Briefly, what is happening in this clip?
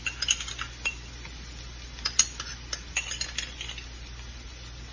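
Onions frying in a nonstick pan with a faint steady sizzle.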